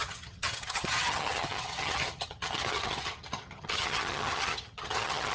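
Plastic packaging bag crinkling and rustling loudly in bursts as a hood bug shield is pulled out of it, stopping abruptly near the end.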